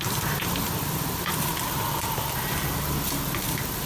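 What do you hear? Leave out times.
Paintbrush dabbing and stroking thick cold wax paint onto paper: faint, with a few scattered light ticks.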